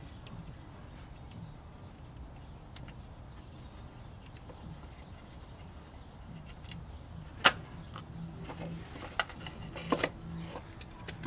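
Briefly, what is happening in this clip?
Sharp clicks and knocks of a desktop computer's plastic fan shroud, retention bracket and aluminium heatsink being handled and pulled apart.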